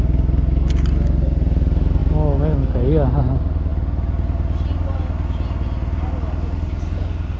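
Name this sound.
engine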